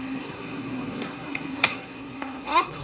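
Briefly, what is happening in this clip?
Small plastic toy pieces being handled.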